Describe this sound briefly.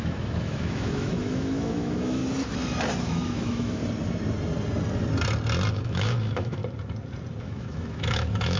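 Engine of a lowered old Japanese sedan running through an open, straight-piped exhaust and blipped repeatedly. The pitch rises and falls several times.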